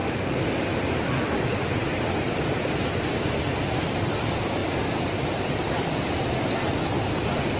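Mountain stream rushing over rock slabs below a waterfall: a steady, unbroken rush of water.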